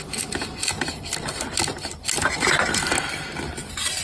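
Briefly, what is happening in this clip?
The steel point of an awl scratching along a thin wooden strip as it marks the wood.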